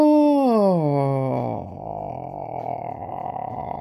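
A man's long, drawn-out "ohhh" of excitement, held high and then sliding down in pitch over about two seconds, trailing off into a quieter, rougher sound.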